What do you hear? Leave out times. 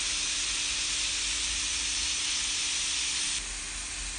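Steady rushing hiss over a flickering low rumble, with a constant machine hum underneath.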